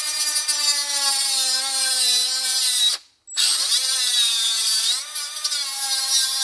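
Compact cordless cut-off tool whining at speed as its small disc cuts through the headlight housing's plastic adjuster rod, the pitch sagging as the disc bites. It stops abruptly a little over two and a half seconds in, then spins back up and keeps cutting.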